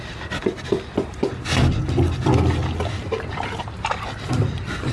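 A boar snuffling and snorting at the fence, with a few sharp clicks just before a loud snort about one and a half seconds in and another about a second later.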